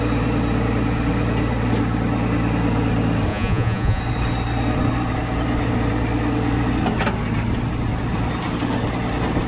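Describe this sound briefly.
Allis-Chalmers farm tractor engine running as the tractor drives along, its note stepping up and down several times with throttle changes.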